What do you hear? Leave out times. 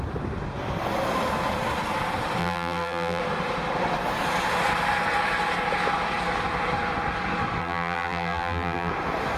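Steady interstate traffic noise from cars and semi trucks passing below: a continuous rush of tyres and engines.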